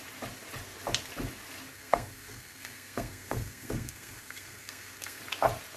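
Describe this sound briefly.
Minced meat and onions sizzling in a frying pan while a wooden spatula stirs them, scraping and knocking against the pan in a dozen or so irregular strokes over a steady faint hiss.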